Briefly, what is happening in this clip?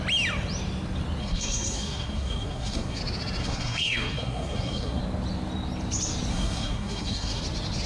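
Wild birds calling.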